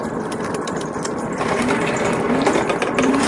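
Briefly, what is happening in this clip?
Close-up mouth sounds of someone chewing a soft oat pancake.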